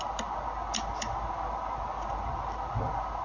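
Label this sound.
lock pick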